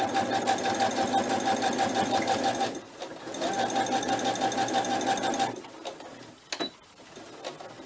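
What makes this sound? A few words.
sewing machine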